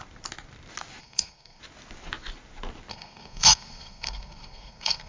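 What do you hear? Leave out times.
Small plastic parts of a scale-model BMW boxer engine kit being handled and fitted together: about ten sharp clicks and snaps at irregular intervals, with soft scraping and rustling between them.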